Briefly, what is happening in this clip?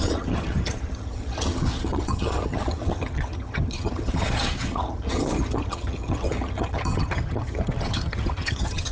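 Close-miked mouth sounds of a person biting and chewing a large stuffed bun dipped in sauce, full of quick wet clicks and smacks that come thick and irregular.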